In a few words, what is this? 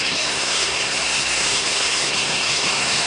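pencil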